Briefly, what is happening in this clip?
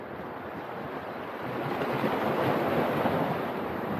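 Wind and lapping water.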